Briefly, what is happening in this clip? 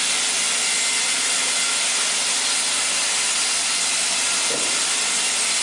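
Steady, loud din of sawmill machinery.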